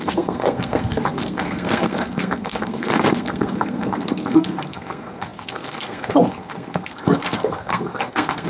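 Close-up eating sounds of ice cream: scattered wet mouth clicks, licking and chewing, with small crunches of a wafer cone.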